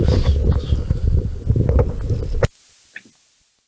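A microphone being handled up close: rubbing, bumping and knocking on it, ending in a sharp click about two and a half seconds in, after which the sound cuts off to dead silence.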